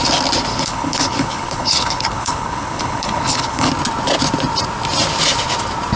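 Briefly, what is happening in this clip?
Origami paper being folded and creased by hand: irregular scratchy rustles, soft crinkles and small sharp taps as the fingers press the folds flat. A faint steady tone sits underneath.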